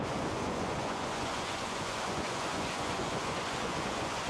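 Rocket motors firing on a rocket sled, heard through the sled's onboard camera: a steady, even rushing noise.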